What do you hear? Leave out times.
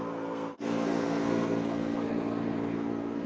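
A motor running with a steady hum of even tones.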